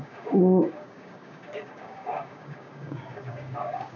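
A woman's short closed-mouth "hmm" about half a second in, then only faint low background sounds.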